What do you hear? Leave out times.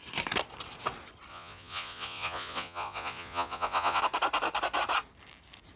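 Sandpaper rubbed by hand over a 3D-printed plastic duckling lure body in quick short strokes, smoothing the rough edges at its glued joints.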